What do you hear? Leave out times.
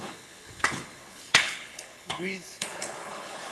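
Steady hiss of a handheld propane torch.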